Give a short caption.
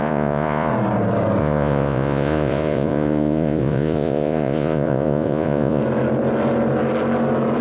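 Unblown flatbottom racing boats' inboard engines running hard, two boats racing close together.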